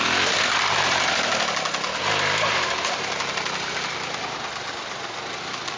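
Honda XR150 dirt bike's single-cylinder four-stroke engine revving up and down several times as it pulls away and climbs a flight of concrete steps, then fading as it moves off.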